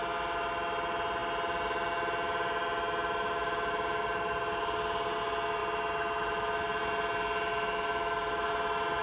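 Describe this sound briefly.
Apple Lisa 2/10 computer running while it boots from its 10 MB hard drive: a steady hum and whine from the machine's fan and spinning drive, made of several steady tones that hold unchanged.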